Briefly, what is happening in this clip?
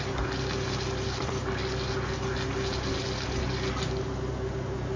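Steady fizzing and bubbling of gas from electrolysis in the 800 ppm tap water, which froths as current passes through it, over a steady electrical hum. A few sharp clicks or pops sound now and then.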